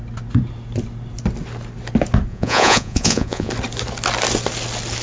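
Trading cards and a card box being handled on a table: a couple of light knocks, then crinkling and tearing of wrapping about two and a half seconds in, followed by many small clicks and rustles.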